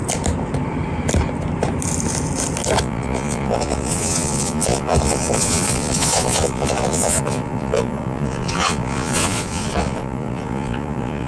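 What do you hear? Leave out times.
Unboxing by hand: a small cardboard box's seal peeled and torn open, with many scattered sharp clicks, taps and crinkles of cardboard and plastic packaging, over a low steady background hum.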